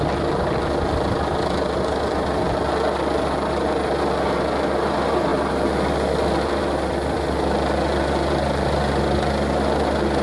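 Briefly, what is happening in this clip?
Air force helicopter flying low overhead, its rotor and engine noise running steadily with a low, pitched hum that swells and fades slightly as it moves.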